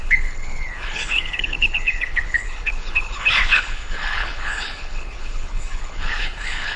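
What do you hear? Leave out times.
Birds calling in the wild: repeated short chirps and trilled calls.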